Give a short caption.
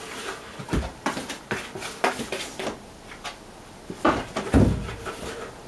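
A small, light cardboard box being knocked and scraped about on a tatami mat by a kitten playing in and around it.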